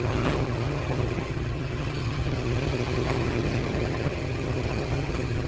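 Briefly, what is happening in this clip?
Motorbike engine running steadily under way, with a heavy low rumble and a steady hum throughout.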